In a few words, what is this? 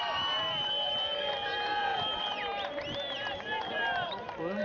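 shouting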